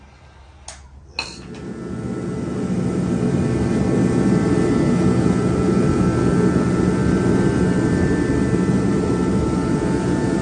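A few sharp clicks, then a turbo shop heater starting up, its fan and burner rising over about two seconds to a loud, steady rush with a faint whine on top.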